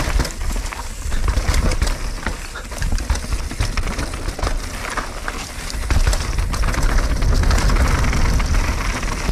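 Mountain bike riding down a rough technical trail: heavy wind rumble on the rider's camera microphone, tyre noise on dirt and rock, and frequent sharp knocks and rattles from the bike over the rough ground.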